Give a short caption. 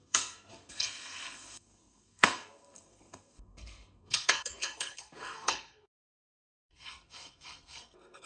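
Bicycle parts and tools being handled during a build.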